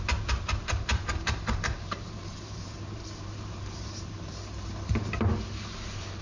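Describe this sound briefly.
Chef's knife chopping fresh herbs on a wooden cutting board: scattered cuts.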